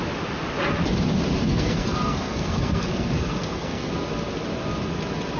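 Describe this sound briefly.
Brush fire burning: a steady crackling rush of flames.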